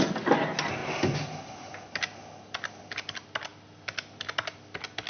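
Buttons of a desktop calculator being pressed: a run of light, uneven clicks, a few a second. It follows a louder clatter of handling in the first second or so.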